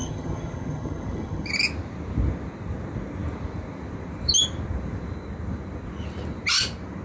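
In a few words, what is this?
lorikeet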